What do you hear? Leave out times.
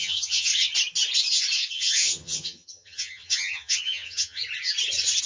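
Many small caged birds chirping and chattering together in a dense, unbroken high-pitched chorus.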